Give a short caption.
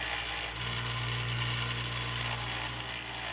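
A small bench grinder runs with a steady motor hum while a metal bicycle part is pressed against its wheel, making a continuous grinding rasp. The part is being ground down by about a millimetre so it will slide into the fork.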